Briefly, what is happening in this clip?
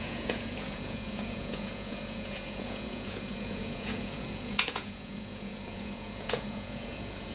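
Metal spoon clicking now and then against a plastic bowl as corn puffs in milk are stirred and scooped, with quiet chewing in between. A steady low hum sits underneath.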